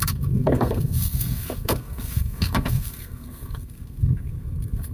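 Steady low rumble of wind and water around a small wooden boat, with scattered knocks and clicks from handling a freshly caught fish and line on the deck, most of them in the first three seconds.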